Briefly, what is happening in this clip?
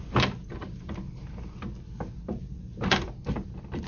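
Balcony sliding glass door being moved along its track: a run of clicks and knocks.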